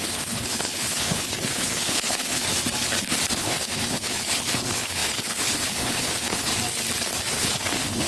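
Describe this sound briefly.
Plastic bubble wrap crinkling and crackling continuously as it is handled and pulled open by hand.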